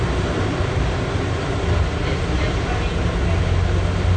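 Automated people mover train running along its elevated concrete guideway, heard from inside the car: a steady low rumble and hum.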